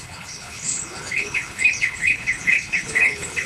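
A caged songbird chirping a rapid run of short, high notes, about five a second, starting a little over a second in.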